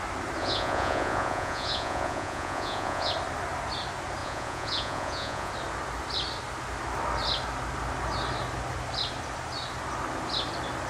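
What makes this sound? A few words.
chirping animal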